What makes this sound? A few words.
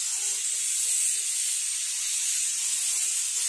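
pouring liquid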